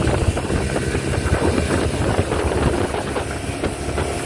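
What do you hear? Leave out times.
A river boat's engine running steadily, with wind buffeting the microphone and water rushing along the hull.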